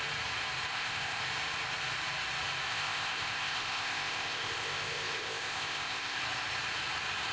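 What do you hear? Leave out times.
Electric angle grinder running steadily while a steel engine rocker arm is pressed against its spinning wheel to clean it: a constant motor whine under a dense scraping hiss.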